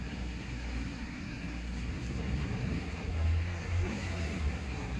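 A vehicle's engine rumbling over outdoor traffic noise, swelling to its loudest about three and a half seconds in.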